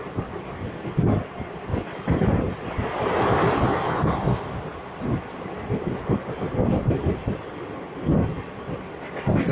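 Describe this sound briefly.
Moving express train heard from an open coach doorway.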